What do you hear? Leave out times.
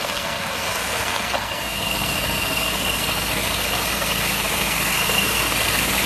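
Diesel engine of a Scania R420 tractor unit running steadily at idle.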